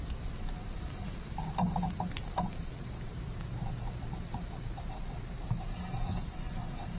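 Crickets trilling: a steady, even high-pitched drone, with a few faint clicks about one and a half to two and a half seconds in.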